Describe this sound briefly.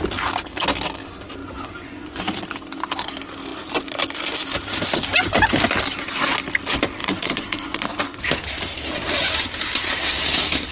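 Protective plastic film being peeled off a new acrylic window, crackling and tearing in quick runs of sharp clicks.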